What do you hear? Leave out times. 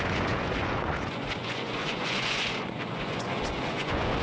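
Steady rush of wind and road noise from a car driving at highway speed, with wind buffeting the microphone.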